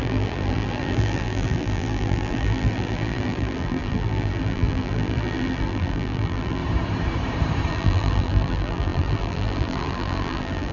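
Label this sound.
train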